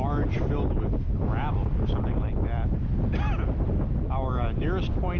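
Strong wind buffeting the microphone on a sailboat's foredeck under way, a steady low rumble throughout. A person's voice is heard faintly and indistinctly through it several times.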